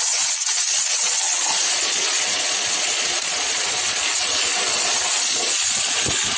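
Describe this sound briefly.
Spiced water just poured into hot mustard oil and fried onion-tomato masala in a kadai, sizzling with a steady loud hiss.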